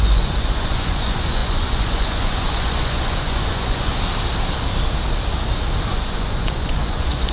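A small songbird gives a short high phrase twice, about half a second in and again around five and a half seconds in. Each phrase is two falling notes and then a quick run of four or five short notes, over a steady hiss with a faint high whine. There are a few light ticks near the end.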